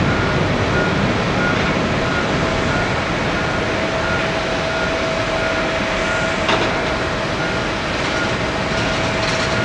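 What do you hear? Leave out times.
Cessna 680 Citation's twin turbofan engines at climb power after takeoff.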